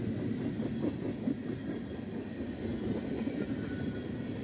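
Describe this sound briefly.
Locomotive air horn giving a short blast.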